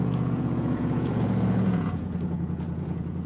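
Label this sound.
pickup truck engine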